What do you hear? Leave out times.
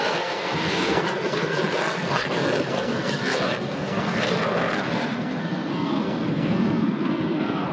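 F/A-18 fighter jet flying past low overhead.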